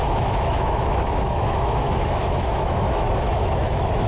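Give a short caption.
Passenger train running at speed, a loud, steady rumble of wheels on rail heard from the open doorway of a moving coach.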